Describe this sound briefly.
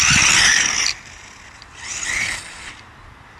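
FTX Carnage RC buggy on a 3S battery driving across grass, its electric motor whining in two spells of throttle.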